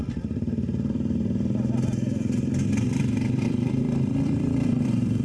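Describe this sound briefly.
Quad bike (ATV) engines running at idle and low revs as the machines move off.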